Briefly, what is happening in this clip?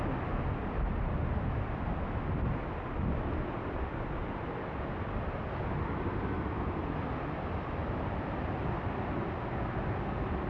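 Fast, muddy river running over rapids: a steady, even rush of water.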